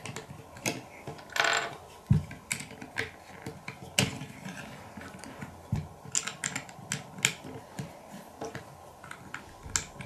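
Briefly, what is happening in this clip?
Small plastic Lego pieces clicking and clattering as they are handled, fitted and pressed together on a wooden table: irregular light clicks throughout, with a few louder snaps.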